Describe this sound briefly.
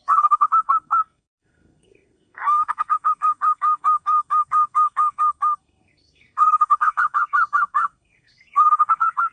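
Zebra dove (perkutut) singing.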